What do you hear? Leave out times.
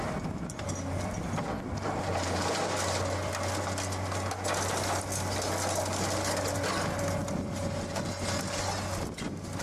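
CAT 385C high-reach demolition excavator's diesel engine running steadily while its hydraulic shears crush reinforced concrete, with repeated crunching and cracking of breaking concrete and falling debris.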